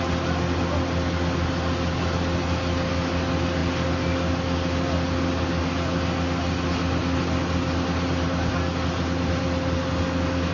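A 1,000 gpm fire pumper's engine and pump running steadily while drafting water from a portable dump tank: an even mechanical drone with a constant hum.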